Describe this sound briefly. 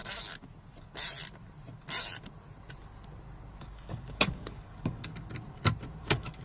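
Hand screwdriver turning screws at the plastic door pull handle of a Renault Clio 1 door panel.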